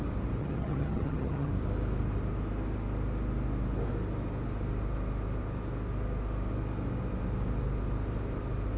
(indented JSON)
{
  "title": "berlin: friedelstraße - the city, the country & me: sewer works",
  "date": "2014-01-27 10:18:00",
  "description": "drone of sewer works site\nthe city, the country & me january 27, 2014",
  "latitude": "52.49",
  "longitude": "13.43",
  "altitude": "46",
  "timezone": "Europe/Berlin"
}